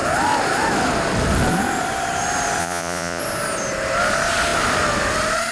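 Electric motors and propellers of an Impulse RC Alien 6-inch racing quadcopter whining, the pitch rising and falling as the throttle changes. Heard through the onboard camera's microphone with wind rushing past.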